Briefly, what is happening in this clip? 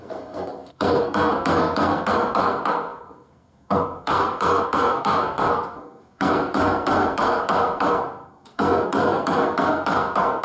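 Carving gouge driven into cherry wood with a mallet.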